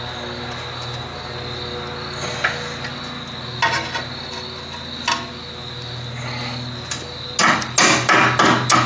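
A few light clicks of tool handling, then a quick run of about ten hammer blows on metal, about four a second, starting near the end. The blows are the loudest sound, each ringing briefly.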